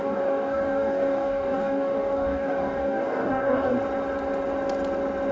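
Locomotive fuel priming pump running with a steady electric hum while it fills the diesel's fuel system ahead of cranking.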